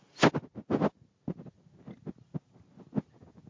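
Two loud thumps about half a second apart near the start, then lighter, irregular knocks and scratches: footfalls and handling noise picked up by a hand-held iPad's microphone while walking.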